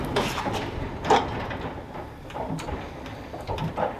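US General Series 3 steel tool chest, with its top hutch, being rolled out from the wall on its casters: a low rumble over the concrete floor, broken by several knocks.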